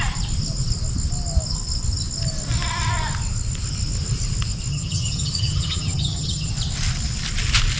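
An animal calling twice, about three seconds apart, each call short with a wavering pitch, over a steady high-pitched insect drone. A brief crackling rustle near the end.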